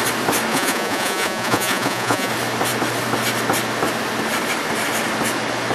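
Wooden Dixon Ticonderoga pencil writing on paper: a run of short, faint scratching strokes as numbers are written out, over a low steady hum.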